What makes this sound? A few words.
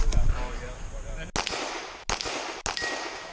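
pistol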